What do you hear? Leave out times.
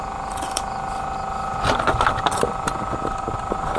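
Several short clusters of sharp knocks and rattles, over a steady two-tone background hum.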